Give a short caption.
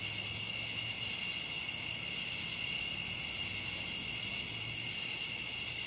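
Night insect chorus of crickets and katydids: steady layered high trilling.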